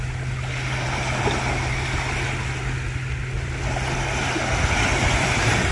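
Surf washing onto the beach: a steady rushing noise.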